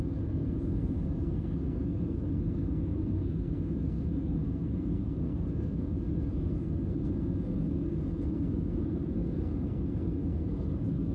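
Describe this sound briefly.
Steady low rumble of an Airbus A320 heard from inside the passenger cabin: engine and airflow noise.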